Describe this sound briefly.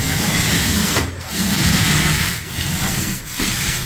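Paint roller on an extension pole rolling white paint across a ceiling.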